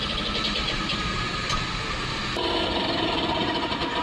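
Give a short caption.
Pneumatic rivet gun running as it sets rivets through an aluminum truck bedside panel.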